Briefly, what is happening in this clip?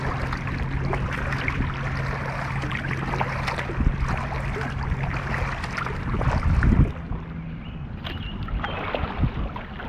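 Paddle strokes splashing and river water lapping against a kayak's hull.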